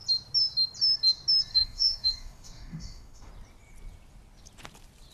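Great tit singing: a quick, high two-note phrase, the second note lower, repeated several times for about three and a half seconds, followed by fainter chirps.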